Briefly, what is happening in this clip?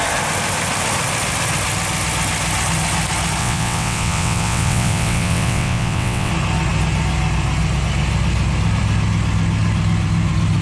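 1960 Ford Sunliner's V8 engine idling steadily.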